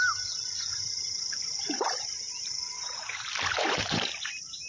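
A brief burst of water splashing a little past halfway, over a steady high drone of insects, with a short whistled call at the start.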